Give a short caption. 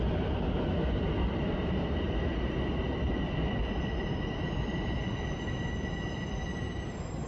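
Toronto Rocket subway train pulling into the station and slowing: a heavy wheel-on-rail rumble that gradually fades.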